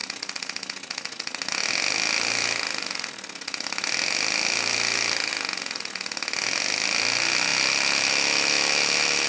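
3D-printed two-cylinder opposed compressed-air engine running fast and spinning its propeller. It starts as a rapid stream of air pulses, then about one and a half seconds in becomes a louder, steady high whine that dips briefly twice.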